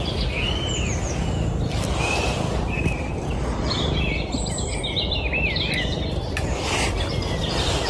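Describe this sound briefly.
Woodland birdsong: many small songbirds singing and calling at once, a thick overlap of short whistles, chirps and falling trills, over a steady low background rumble.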